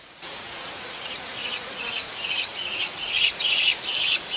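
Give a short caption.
Common kestrels calling.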